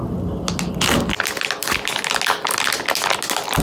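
Plastic vacuum-pack bag of ahi tuna steaks crinkling and crackling as it is cut and pulled open by hand, a dense run of crackles from about half a second in. A low hum underneath stops about a second in.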